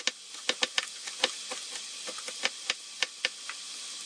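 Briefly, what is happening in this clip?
A kitchen knife chopping cabbage on a cutting board, sharp strikes coming in quick runs, over the steady hiss of onion and carrot frying in a pan.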